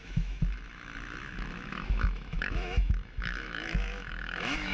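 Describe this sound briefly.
2017 KTM 250 SX two-stroke single-cylinder engine revving up and down repeatedly as the dirt bike is ridden hard around a motocross track, with low buffeting and thumps on the onboard camera microphone.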